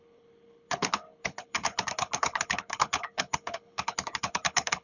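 Computer keyboard typing: a quick, uneven run of keystrokes starting about a second in, several per second.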